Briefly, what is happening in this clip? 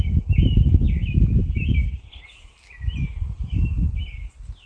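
Birds chirping steadily in the background, a dense run of short high chirps. Over them come four stretches of low rumbling, which are the loudest sound.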